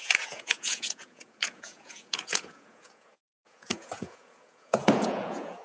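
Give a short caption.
Handling noise at the microphone: a run of sharp clicks and taps.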